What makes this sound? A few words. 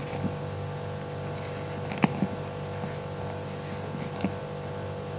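baking soda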